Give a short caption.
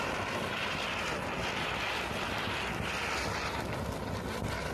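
Ground chakkar spinner firecracker: a faint fuse sputter.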